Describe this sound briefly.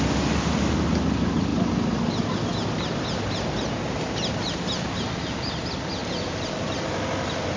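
Rain and wind through the trees.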